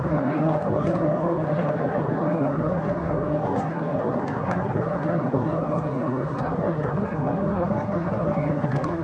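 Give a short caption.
Cabin noise of a Walt Disney World monorail train running at speed.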